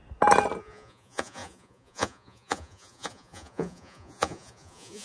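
Kitchen knife chopping green onions on a cutting board: sharp, separate taps about every half second, after a louder clatter just under half a second in.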